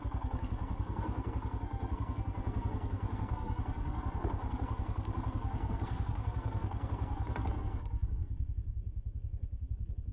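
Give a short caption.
Motorcycle engine running under way on a rocky dirt trail, with a steady low rumble underneath.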